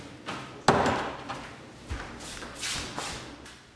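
Footsteps on a hard floor mixed with several sharp knocks and thumps at uneven intervals, the loudest about half a second in.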